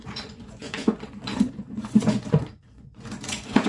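Irregular light clicks and clatter of a plastic phone charger and its cord being handled on a hard table, with a few sharper knocks after about two seconds and again near the end.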